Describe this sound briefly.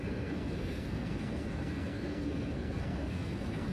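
Freight train of covered hopper and gondola cars rolling steadily past, a continuous rumble with the clatter of steel wheels on the rails.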